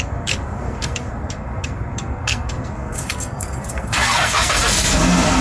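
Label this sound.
car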